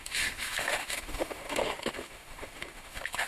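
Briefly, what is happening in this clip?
Small gravel stones clattering in irregular clicks and rattles as they are scraped by hand, with water sloshing and splashing over a plastic toy dump truck being rinsed.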